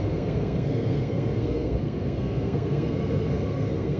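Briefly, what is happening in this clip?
Embraer 195's twin GE CF34 turbofan engines at takeoff thrust, heard inside the cabin during the takeoff run.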